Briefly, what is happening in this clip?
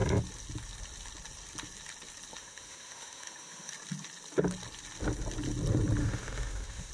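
Underwater ambience picked up by an action camera in its waterproof housing: a steady hiss with faint crackling.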